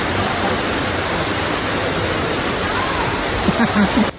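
Steady rushing of a waterfall pouring down stepped rock, cutting off suddenly near the end.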